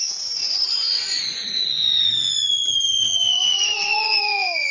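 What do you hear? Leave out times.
A whistling firework going off with one loud, shrill whistle.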